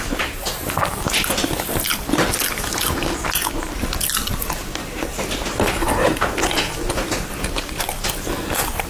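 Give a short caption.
Close-miked chewing and biting of mooncakes, with many sharp mouth clicks at irregular intervals.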